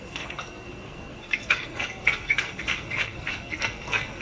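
Water sloshing and knocking inside a stainless steel Klean Kanteen Kid Classic bottle shaken upside down with its sports cap on, in a leak test. The quick, irregular sloshes, about four a second, begin about one and a half seconds in.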